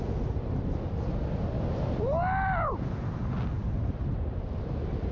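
Steady wind rushing over the microphone of a speed rider gliding fast on skis under a small paraglider-type wing. About two seconds in, one brief whoop rises and falls in pitch.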